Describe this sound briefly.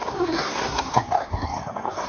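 Kyosho Monster Tracker 2.0 1/10 RC monster truck driving on asphalt.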